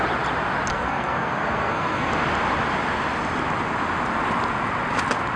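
Steady outdoor ambience: an even, continuous hiss with no distinct events, and a few faint ticks near the end.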